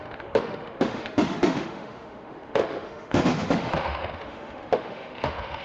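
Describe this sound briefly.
Aerial firework shells bursting overhead: about ten sharp bangs at irregular intervals, each trailing off in a rolling rumble.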